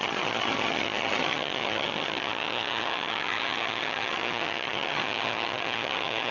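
Jet engines of a taxiing Boeing 787 airliner at low taxi power: a steady rushing whine with a faint low hum, swelling louder about three seconds in.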